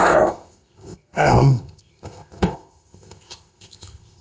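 Knocks and clunks of a Tuff Torq K46 hydrostatic transaxle's metal housing being handled and tipped on a workbench. There are a couple of heavier knocks near the start, then a scatter of short sharp taps.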